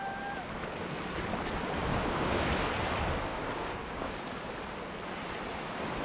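Small waves washing and breaking over shoreline rocks: a steady wash of surf that swells about one and a half to two and a half seconds in, with wind rumbling on the microphone.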